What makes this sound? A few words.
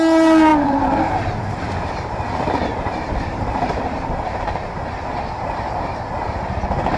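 passing train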